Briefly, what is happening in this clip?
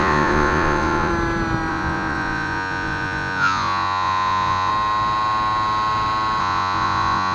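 Bixler RC foam plane's brushless electric motor and pusher propeller whining at steady throttle, heard from a camera on the airframe.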